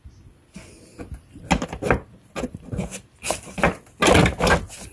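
Plastic intake parts and a ribbed rubber intake boot knocking and scraping as they are pushed into place by hand. It is a run of thumps and rubs that starts about one and a half seconds in and is loudest near the end.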